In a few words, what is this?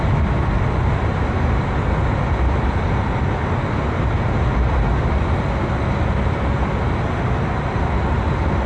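train station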